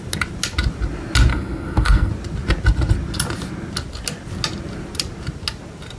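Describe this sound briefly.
A lock pick and tension wrench working the pins of an old Eagle mailbox lock.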